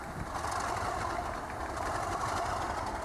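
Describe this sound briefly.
Class 37 diesel locomotive 37425's English Electric engine running under power as it moves off with the test train.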